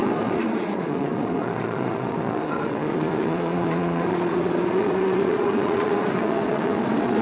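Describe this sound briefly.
Rally car engine accelerating hard off a stage start on snow, heard from inside the cabin. The engine note climbs and drops back at a couple of gear changes, over steady road noise.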